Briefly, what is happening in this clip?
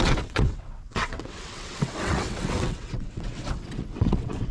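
A large plastic storage tote being pulled out of a truck's back seat and carried: rustling and scraping, with a few sharp knocks and thuds.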